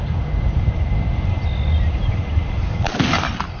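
A single shotgun shot about three seconds in, sudden and sharp with a short echo trailing after it, over a low wind rumble on the microphone.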